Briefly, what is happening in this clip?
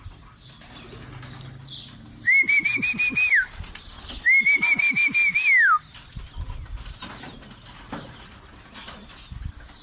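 Whistle signals.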